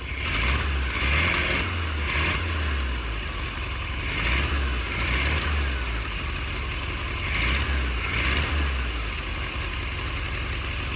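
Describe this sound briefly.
1969 VW Beetle's air-cooled flat-four engine running as its throttle is opened by hand at the carburetor.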